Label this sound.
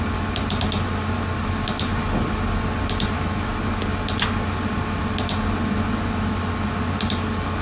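computer mouse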